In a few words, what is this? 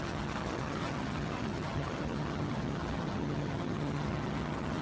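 ocean waves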